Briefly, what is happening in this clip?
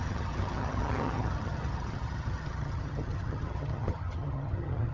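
Steady outdoor background rumble, deep and uneven, like road traffic mixed with wind on the microphone; no engine of the parked cars is running.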